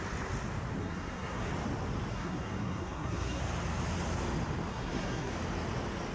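Road traffic passing on a wet highway: steady tyre hiss and engine noise from a motorcycle, cars and trucks.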